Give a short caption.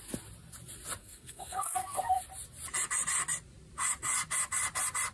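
Abrasive strip rubbing against a fountain pen barrel turning in a small lathe.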